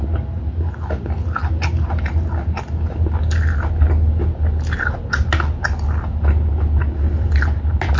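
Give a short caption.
Close-up chewing and crunching of a toasted Reuben sandwich: irregular crisp bites and wet chewing sounds, over a steady low hum.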